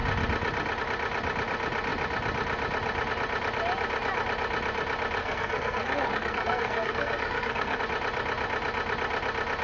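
An engine idling steadily, with a fast, even pulse.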